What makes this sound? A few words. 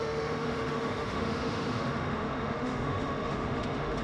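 lathe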